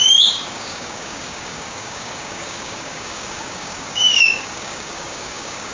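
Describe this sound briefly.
Greater racket-tailed drongo calling over and over: a string of short, high chirps and whistles, many sliding down in pitch.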